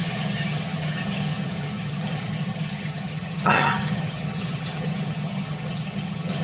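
Eggplant pieces frying in oil in an aluminium kadai, over a steady low rumble. A metal spatula clicks against the pan just after the start, and one loud ringing metal knock comes about three and a half seconds in.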